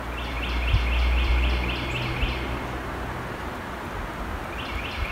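A songbird singing a run of quick, evenly repeated notes, about four a second, then starting the same run again near the end, over a low rumble.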